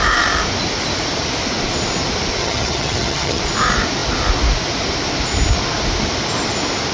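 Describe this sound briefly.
Crows cawing in runs of three to five short, harsh caws.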